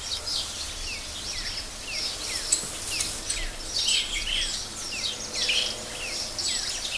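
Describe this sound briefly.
Small birds chirping in outdoor ambience.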